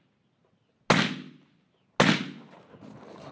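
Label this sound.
rifle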